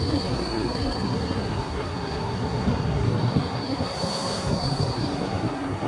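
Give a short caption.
Korail 341000-series electric multiple unit running into the station and slowing, its wheels rumbling on the rails.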